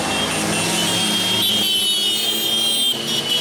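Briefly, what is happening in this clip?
Motor vehicle engines running steadily.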